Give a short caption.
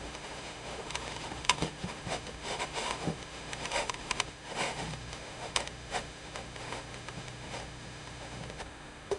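HO scale model train cars rolling along the track, with irregular light clicks and ticks from the wheels over rail joints and turnouts, over a steady low hum.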